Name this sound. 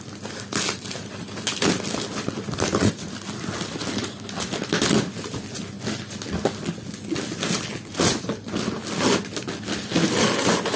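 plastic bag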